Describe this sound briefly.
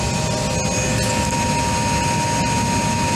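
Steady hum and hiss of the powered-up systems in an Embraer E-Jet cockpit on the ground.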